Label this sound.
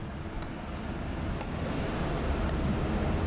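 traffic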